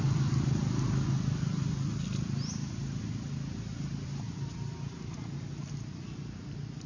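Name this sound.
hum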